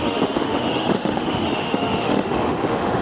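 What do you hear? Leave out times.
Fireworks and firecrackers going off in a dense, continuous crackle of rapid bangs.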